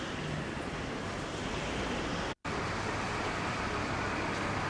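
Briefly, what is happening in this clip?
Road traffic noise.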